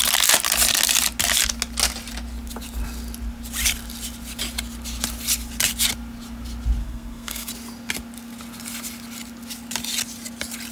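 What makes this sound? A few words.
card pack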